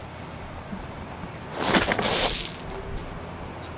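A short cracking crunch about two seconds in, from a mock fight with homemade tape-wrapped wooden swords on gravel.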